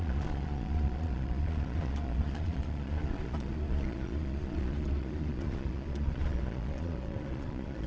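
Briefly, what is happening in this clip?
Cabin noise of a Boeing 787-8 airliner slowing on the runway after landing: a loud, steady low rumble with one whine that falls slowly in pitch throughout, the overall level easing off a little.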